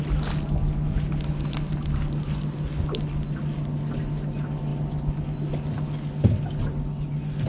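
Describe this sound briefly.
Boat motor running at a steady low hum under a rumble of wind on the microphone.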